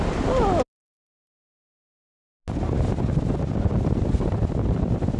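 Strong wind buffeting the microphone on a ship's deck, a loud low rumble. About a second in the sound cuts out completely for nearly two seconds, then the wind rumble comes back.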